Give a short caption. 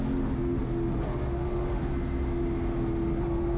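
Racing saloon car's engine heard from inside its stripped cabin at speed, the engine note climbing under full throttle and dropping back in steps.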